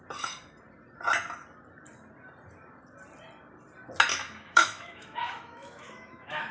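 Metal fork and spoon clinking and scraping against ceramic bowls and a plate while eating, in separate short knocks, with two sharp clinks close together between three and a half and four and a half seconds in.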